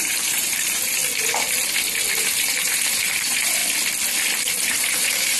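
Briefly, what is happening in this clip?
Breaded, meat-and-cheese-stuffed onion rings deep-frying in hot oil in a pot.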